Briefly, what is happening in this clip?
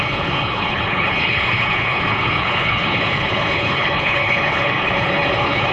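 General Electric GE90-115B turbofans of a Boeing 777-300ER running at taxi power as the airliner rolls along the taxiway. A steady jet whine with several high tones sits over a low rumble and grows gradually louder.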